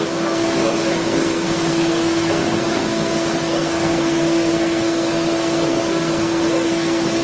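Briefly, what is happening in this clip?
DMG Mori Milltap 700 CNC machining centre spindle running with a steady whine.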